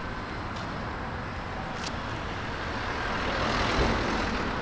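Street traffic noise, with a passing vehicle loudest about four seconds in.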